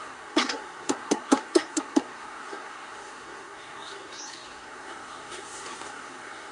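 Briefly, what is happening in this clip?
Scattered tabletop handling sounds.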